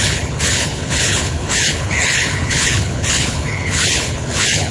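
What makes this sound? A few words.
broom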